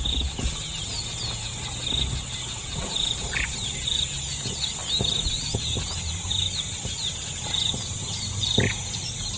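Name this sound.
bird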